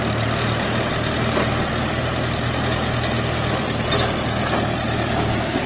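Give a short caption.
The 1940 Allis-Chalmers W Speed Patrol's four-cylinder gas engine runs steadily at idle.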